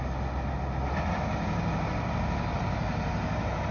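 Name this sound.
scraper engine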